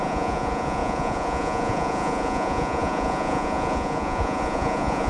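Small engine of a homemade motorized rail cart running at a steady speed as the cart rolls along the rails.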